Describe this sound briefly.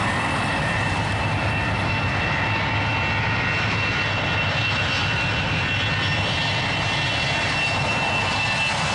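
Airbus A320-214's CFM56 jet engines spooling up for take-off.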